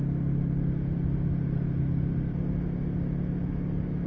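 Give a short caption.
Yamaha R3 parallel-twin engine through an unbaffled Akrapovic carbon slip-on exhaust, under way at steady revs.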